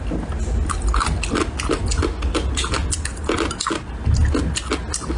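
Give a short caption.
Close-up crunchy chewing of Sichuan spicy dried radish.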